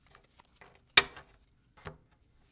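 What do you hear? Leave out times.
Deck of playing cards being shuffled and dealt onto a table.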